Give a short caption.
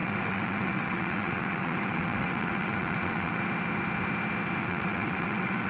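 Large farm tractor's diesel engine idling steadily, a constant hum with a steady whine over it.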